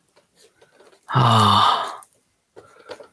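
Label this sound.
sigh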